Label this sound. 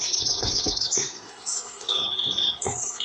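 bird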